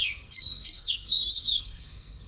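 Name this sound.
bird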